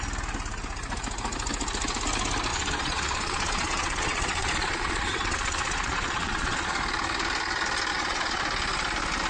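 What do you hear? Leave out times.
Diesel tractor engines running as the tractors drive across the site.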